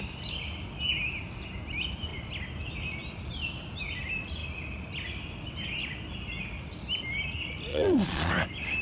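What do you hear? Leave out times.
A dense night chorus of insects chirping steadily.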